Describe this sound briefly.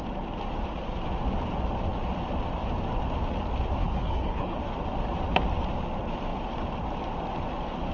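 Car driving in steady rain: a steady low rumble of road and engine noise with a hiss of rain over it, and a single sharp click late on.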